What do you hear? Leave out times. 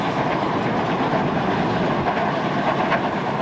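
Several vintage steam locomotives heading a passenger train, working hard and passing with a steady, continuous rumble of exhaust and rolling stock.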